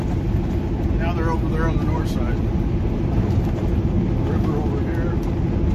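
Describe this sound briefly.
Cab noise of a semi-truck driving at highway speed: a steady diesel engine drone with road and wind noise.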